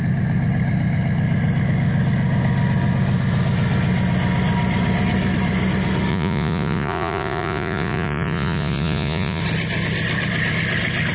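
Diesel goods-train locomotive passing close by, its engine running with a loud steady drone. A brief higher tone comes about seven seconds in. Near the end, the covered goods wagons roll past with a rising hiss and rattle of wheels on rail.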